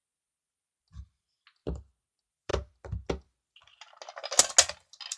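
About five dull knocks on a hard surface close to the microphone, spread over a couple of seconds, then a busy clatter and rattle near the end as a small toy suitcase holding loose bits is handled.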